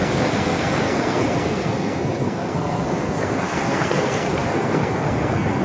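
Surf breaking on a sandy beach and the foamy wash running up over the wet sand: a steady rushing noise that swells slightly about four seconds in.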